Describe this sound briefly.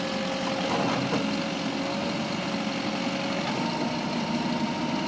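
Mahindra SX90 backhoe loader's diesel engine running under load, its note stepping up and down as the backhoe arm works. The bucket breaks up a brick wall.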